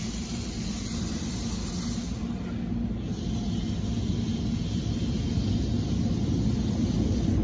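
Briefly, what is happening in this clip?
Automatic tunnel car wash heard from inside the car: a steady low rumble of the wash machinery.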